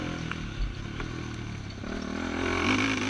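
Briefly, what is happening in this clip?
ATV engine being raced, revving up and falling back over and over.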